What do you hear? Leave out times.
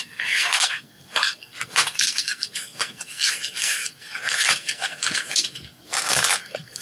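Handling noise from a pack of highlighters and its packaging on a wooden tabletop: an irregular run of short clicks, taps and rustles.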